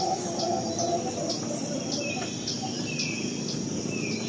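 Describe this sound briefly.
Insects trilling steadily at two high pitches, with birds calling in short, repeated downward notes and a few sweeping whistles.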